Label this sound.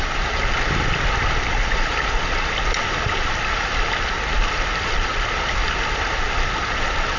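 river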